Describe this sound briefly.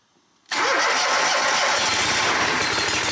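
Kohler EFI twin-cylinder engine on a Scag Cheetah zero-turn mower starting cold.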